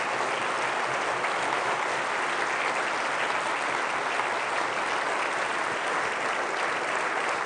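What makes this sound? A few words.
audience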